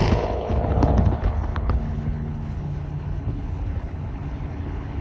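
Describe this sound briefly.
Supercharged 6.2-litre HEMI V8 of a Dodge Charger Hellcat Redeye accelerating hard in the next lane.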